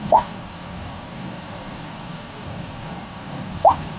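A Hisense U972 smartphone's touch-feedback sound as on-screen setup buttons are tapped: two short blips that rise in pitch, about three and a half seconds apart. In between, near silence.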